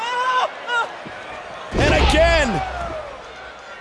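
A wrestler slammed onto a wrestling ring mat about halfway through: one sudden heavy impact with a short low rumble after it. A man's exclamation rides over the impact, and brief vocal sounds come before it.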